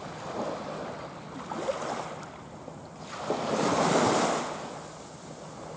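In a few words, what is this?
ocean waves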